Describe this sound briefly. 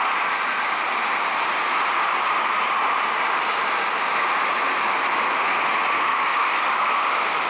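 Steady rushing roar of a Boeing 737-800's CFM56 turbofan engines as the airliner comes in on final approach to land.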